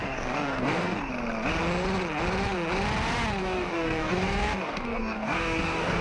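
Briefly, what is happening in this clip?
1/5-scale RC off-road truck's motor revving up and down again and again as it is driven, heard from a camera mounted on the truck.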